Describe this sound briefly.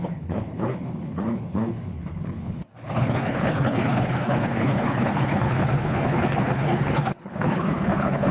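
Chevrolet Opala inline-six engines across several cuts.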